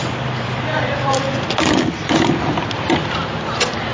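Several sharp knocks and clacks, the loudest about two seconds in, over a steady low hum and faint voices.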